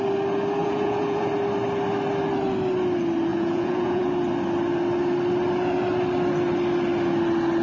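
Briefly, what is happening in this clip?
Mitsubishi L200 pickup crawling slowly through water and mud.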